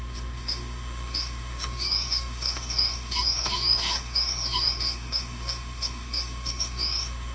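Rapid, irregular high-pitched squeaking from the tape transport of a 1984 JC Penney 5053 VHS VCR as it plays a tape, over a steady low hum. The owner puts the machine's trouble down to worn belts and idlers.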